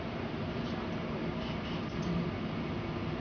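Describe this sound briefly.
Steady rumble and rolling noise of a moving passenger train heard from inside the coach, with a few brief high ticks from the running gear.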